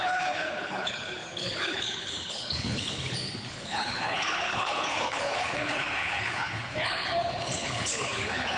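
Indoor handball play in a large echoing sports hall: the ball bouncing on the court, shoes squeaking on the floor, and players' voices calling out.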